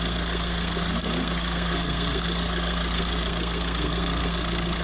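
Car engine idling steadily, heard from inside the stopped vehicle, with a faint click about a second in.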